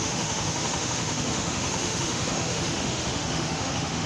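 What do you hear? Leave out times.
Motor-driven paddy threshing machine running steadily under load as rice sheaves are fed into its spinning drum: a loud, constant mechanical roar with a fast, even rattle.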